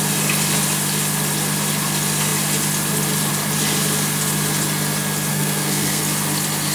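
Steady electric hum of an aquarium pump running, with an even watery hiss under it and a brief louder hiss near the end.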